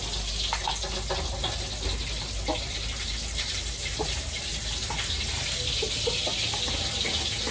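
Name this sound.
frying oil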